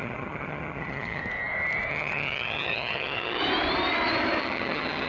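Jet engines of a B-52 Stratofortress bomber making a low pass overhead: a steady rushing engine noise that grows louder about a second in, while a high turbine whine climbs in pitch and then slowly falls.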